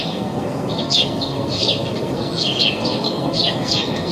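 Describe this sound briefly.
A flock of small birds chirping continuously.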